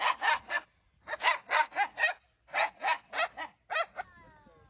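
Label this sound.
dog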